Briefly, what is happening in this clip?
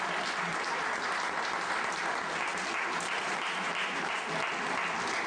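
Theatre audience applauding.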